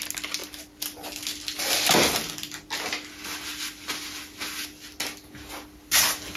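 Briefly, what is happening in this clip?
A piston being tapped down through a homemade sheet-metal ring compressor into an engine block's cylinder bore.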